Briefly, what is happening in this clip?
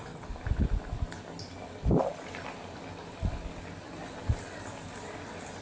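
Dal vada (lentil fritter) patties deep-frying in hot oil: a steady sizzle of bubbling oil, with a few soft low knocks scattered through it.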